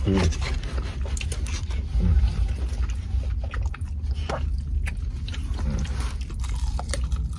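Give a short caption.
Close-up biting and chewing of crisp, hard-fried chicken wings: wet mouth sounds with many small, irregular crunches and crackles of the breading.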